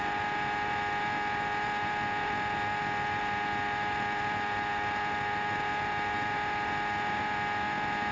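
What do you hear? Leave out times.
Yamaha R1's inline-four engine held at high revs at very high road speed, a steady whine over wind rush.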